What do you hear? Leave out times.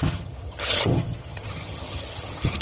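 Chainsaw running at speed, crosscutting a log into short rounds, its pitch dipping briefly each time the chain bites into the wood.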